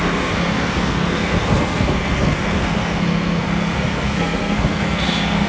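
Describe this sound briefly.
A vehicle's engine humming steadily while driving, heard from on board along with wind and road noise.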